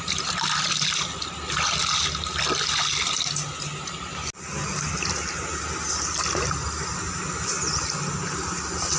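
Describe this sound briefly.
Shallow stream water splashing and sloshing as hands scoop and stir in it, with trickles running off.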